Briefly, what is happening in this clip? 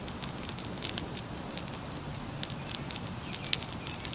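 Campfire of fallen branches burning, the wood crackling with faint, irregular sharp pops over a low, steady rush of flame.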